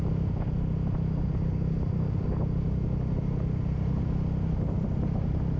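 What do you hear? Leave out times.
Honda scooter's engine running steadily while riding along the road.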